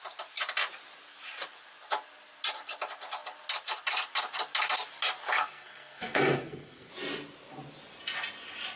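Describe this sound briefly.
A wooden block and an aluminium track saw guide rail being handled and fitted together on a workbench.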